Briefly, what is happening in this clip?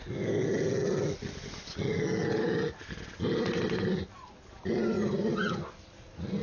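Labrador retrievers growling, a run of short rough growls one after another, while the puppies crowd an adult dog.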